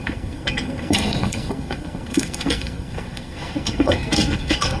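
Metallic clinks and knocks as the Honda CB750's four-cylinder block is rocked and worked up its studs off the crankcase, one knock about a second in, a couple more midway, and a quick run of clinks near the end.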